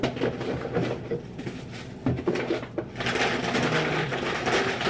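Paper and cardboard packaging being handled and opened, with scattered crackles and clicks, then a louder continuous rustling from about three seconds in.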